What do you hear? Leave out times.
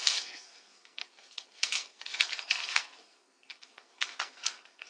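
Plastic and paper packaging crinkling and rustling as it is handled, in irregular bursts with a few light clicks and taps.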